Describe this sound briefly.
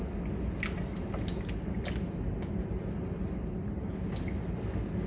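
Thick raisin pie filling bubbling in a stainless saucepan as it is stirred with a silicone spatula: scattered soft pops and squelches over a steady low hum, the cornstarch-and-sugar mix thickening on the heat.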